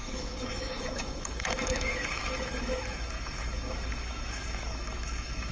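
Baitcasting reel retrieving a topwater lure just after a cast, quiet, with one sharp click about one and a half seconds in, over a faint steady hum.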